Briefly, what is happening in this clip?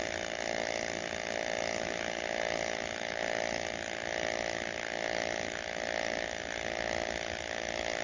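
Welding arc on an aluminum pipe joint welded in the 5G position, a loud steady buzz.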